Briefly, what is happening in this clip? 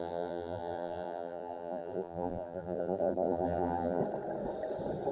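A scuba diver breathing through a regulator, recorded underwater.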